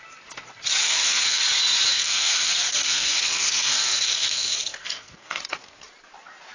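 Angle grinder with a cut-off disc cutting across a flat steel bar: a steady hiss that starts suddenly about a second in and stops abruptly about four seconds later. A few sharp metallic clicks follow as the cut piece is handled.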